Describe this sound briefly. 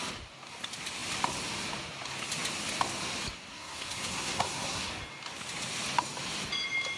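Double-wall paper cup making machine running: steady mechanical clatter and air hiss.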